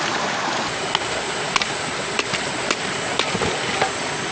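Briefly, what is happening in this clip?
A large bush knife chopping into the trunk of a thin green sapling.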